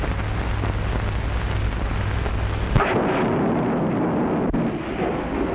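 An explosive charge going off about two and a half seconds in: a sudden blast followed by a dull rumble for a couple of seconds, over the steady low hum and hiss of an old film soundtrack.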